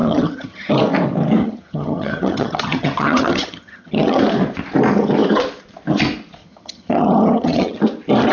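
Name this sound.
dog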